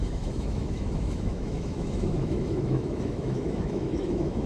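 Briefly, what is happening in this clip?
Narrow-gauge steam locomotive.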